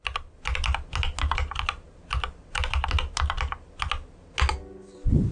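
Typing on a mechanical keyboard: quick runs of sharp key clacks with short pauses between them, stopping just before four and a half seconds in, followed by a single low thump.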